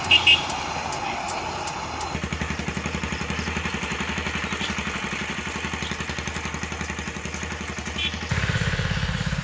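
Street traffic: a vehicle engine running close by with a low pulsing sound, growing louder about eight and a half seconds in, with two short beeps about half a second in.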